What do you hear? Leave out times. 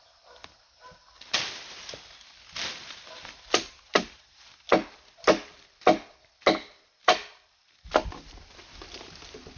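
Machete chopping the side branches off a felled green bamboo culm.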